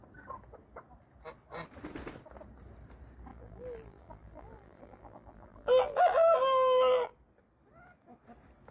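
Rooster crowing once, a single call of about a second and a half that starts about six seconds in, amid soft clucking of chickens.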